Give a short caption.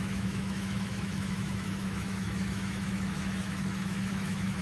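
Steady machine hum with an even hiss underneath, unchanging throughout, like a fan or motor running in the kitchen.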